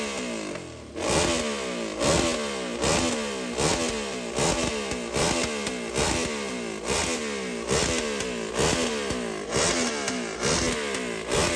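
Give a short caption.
Sport motorcycle engine idling briefly.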